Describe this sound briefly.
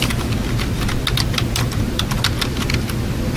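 Typing on a computer keyboard in irregular runs of clicks, over a steady low room hum.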